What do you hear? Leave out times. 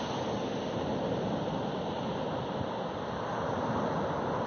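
Ocean surf breaking on a sandy beach.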